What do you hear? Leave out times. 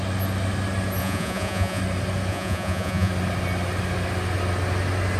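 Mercedes-Benz coach's diesel engine running under load as the bus pulls past toward the listener: a steady low drone that grows gradually louder.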